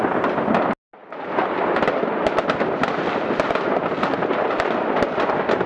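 Many fireworks going off at once: a dense, continuous crackle with frequent sharp bangs. The sound cuts out completely for a moment about a second in, then resumes.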